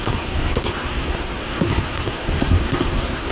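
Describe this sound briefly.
Computer keyboard keys being typed.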